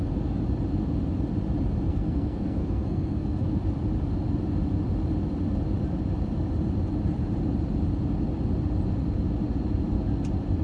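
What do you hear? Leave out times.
Steady roar of an Airbus A319's jet engines and rushing air, heard inside the cabin from a window seat over the wing while descending on approach, with a faint steady high whine above it.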